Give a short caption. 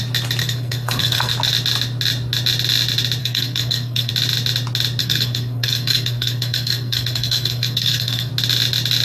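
GQ GMC-300E+ Geiger counter's clicker sounding rapid, irregular clicks, one for each count, as uranium-glazed Fiestaware is held near the tube, with the count rate rising.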